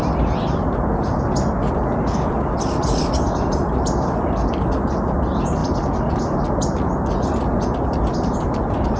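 Small birds chirping, many short high notes scattered throughout, over a steady low background rumble.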